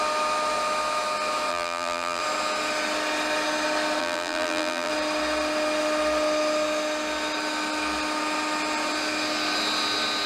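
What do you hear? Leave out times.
CNC router spindle running steadily, a quarter-inch round-nose solid carbide bit taking a light spiral finishing pass in laminated hardwood: a steady whine with several held tones over a hiss.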